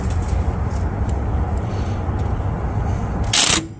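Cordless impact wrench and socket being handled onto a crankshaft balancer bolt: a low steady rumble with a few faint clicks, then one short loud burst of noise about three and a half seconds in.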